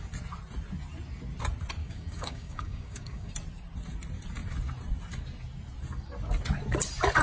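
Light, irregular wet clicks and splashes as hands scrub a soapy baby monkey in a sink of water, over a low steady hum, growing louder and busier near the end.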